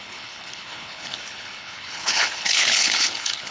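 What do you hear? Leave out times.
Leaves and fern fronds rustling and crunching as a hand pushes through forest undergrowth.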